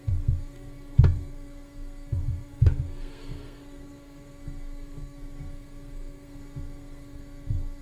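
Steady electrical hum of a quiet recording room, with a few soft low thumps. Two sharp clicks come about a second and three seconds in, typical of a computer mouse being clicked while sliders are dragged.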